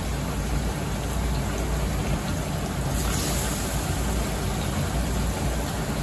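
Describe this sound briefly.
Hot ghee sizzling and bubbling in a steel karahi with onions and ginger-garlic as mutton pieces are tipped in.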